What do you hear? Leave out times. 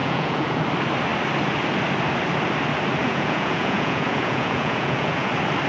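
Mountain stream water rushing and splashing over rocks in small cascades.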